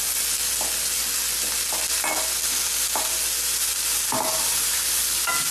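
Shredded cabbage and vegetables sizzling in hot olive oil in a stainless steel frying pan, with a wooden spoon scraping and knocking against the metal bowl and pan: about six sharp clinks that ring briefly over the steady sizzle.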